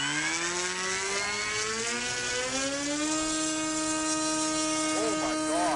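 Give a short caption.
Electric motor and propeller of an E-flite Carbon-Z Cessna 150 RC plane on 6-cell power, run up on a bench thrust check.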